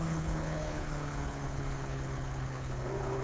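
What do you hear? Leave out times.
Onboard sound of an F3 Dallara's Alfa Romeo four-cylinder racing engine at high revs, heard over wind rush.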